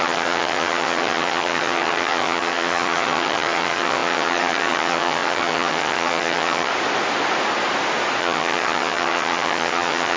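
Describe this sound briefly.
River rapid: whitewater pouring over rock ledges and through boulders in a steady, unbroken rush.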